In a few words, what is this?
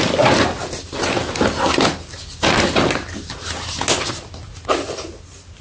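packaging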